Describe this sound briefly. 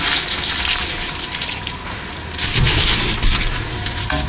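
Water-soaked gym chalk blocks being crushed and crumbled by gloved hands: close, crisp crackling and squishing as the wet chalk breaks apart.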